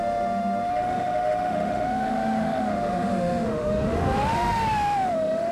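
Small quadcopter drone's electric motors and propellers whining in flight, heard from a camera mounted on the drone. The pitch holds steady, then rises and falls again about four seconds in as the motors speed up and slow down.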